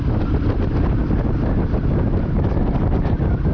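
Loud, steady wind buffeting the microphone on a moving motorcycle, with the bike's engine mostly buried under it.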